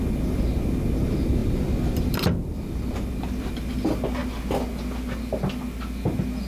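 Steady low electrical hum of a small room, broken by one sharp click about two and a half seconds in. A few soft footsteps follow as a man walks away across the floor.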